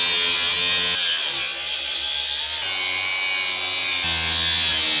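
Electric angle grinder with a thin cut-off wheel cutting through a car's rusted sheet-steel floor pan: a loud, steady whine with a cutting hiss, shifting in pitch a few times and stopping abruptly near the end.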